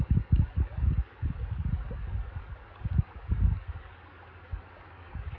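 Steady rush of flowing stream water, with irregular low rumbles of wind buffeting the microphone, mostly in the first two-thirds.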